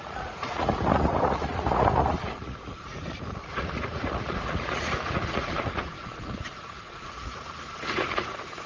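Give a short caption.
Distant gunshots echoing over the city.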